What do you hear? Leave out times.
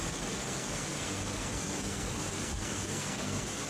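Steady rush of falling water, an even roar of a waterfall or cascade that does not change in level.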